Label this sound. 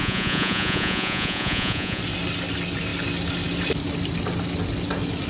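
frying fish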